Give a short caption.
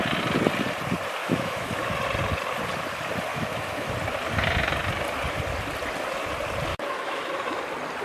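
River water flowing steadily.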